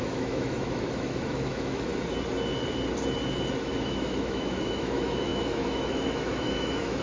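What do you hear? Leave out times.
Metro-North train running, a steady rumble with a constant low hum.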